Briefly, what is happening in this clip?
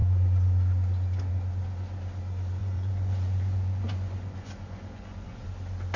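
KONE hydraulic elevator car travelling upward, a steady low hum running through the ride and swelling and easing as it goes. Scattered light clicks and ticks come from the car and shaft.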